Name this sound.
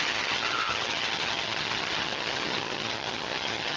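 ocean surf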